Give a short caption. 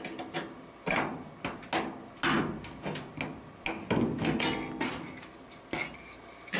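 A sheet-metal C-cleat being slid and worked onto the seam of a sheet-metal return-air duct: irregular metallic knocks, clatters and scraping as it is pushed and tapped along the flanges.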